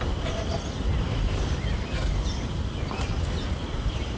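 Conibear trap being clamped in a cast-iron bench vise: a few scattered light metal clicks and clinks from the trap springs and the turning vise handle, over a low steady background rumble.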